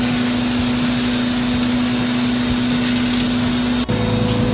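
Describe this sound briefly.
Texture sprayer running: its motor hums steadily at one pitch while the hose-fed spray gun hisses, spraying texture onto the walls and ceiling.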